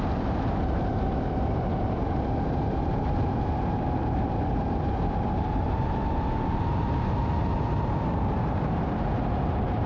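DJI FPV drone's motors and propellers whining in flight, heard from a camera on the drone, over a steady rush of wind. The whine holds one pitch, rises a little about five and a half seconds in, then settles back down near the end.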